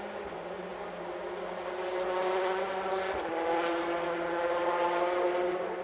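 Rally car engine running hard and unseen, its pitch rising and dropping with the gears, with a shift about three seconds in. It grows louder about one and a half seconds in and fades slightly near the end.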